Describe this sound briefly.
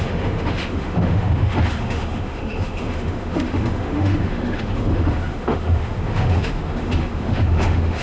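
Narrow-gauge field railway train running along its track: wheels clattering over rail joints and the cars rattling continuously over a steady low drone.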